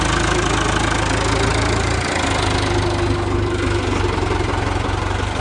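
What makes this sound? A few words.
tractor engine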